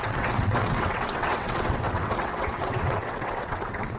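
Audience applauding: many people clapping steadily, dying away near the end.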